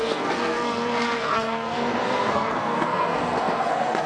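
Drift cars sliding through a corner: engines held at high revs, their pitch climbing and wavering after about two seconds, over the rushing noise and squeal of tires spinning and skidding on the track.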